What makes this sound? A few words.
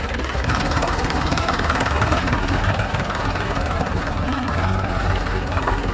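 backhoe loader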